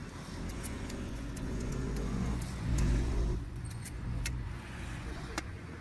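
A motor vehicle passing on the road: its engine hum builds to a peak about three seconds in, then eases off. Light metallic clicks of a stainless ice cream scoop against the cups and tub sound over it.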